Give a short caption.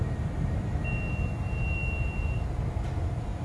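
CTA Brown Line elevated train running along the tracks, a steady low rumble.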